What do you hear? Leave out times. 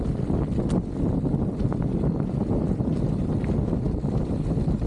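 Wind buffeting the camera microphone on a fast mountain-bike descent, a loud steady roar, mixed with the bike's tyres rolling over loose gravel.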